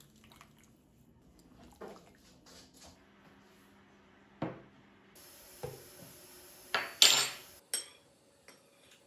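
Tableware being handled: a ceramic soup bowl, ladle and spoon clinking and knocking. About six separate sharp knocks come in the second half, the loudest about three-quarters of the way in.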